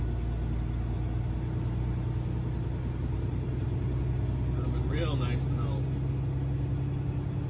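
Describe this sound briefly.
Semi-truck diesel engine heard from inside the cab, pulling away and gathering speed.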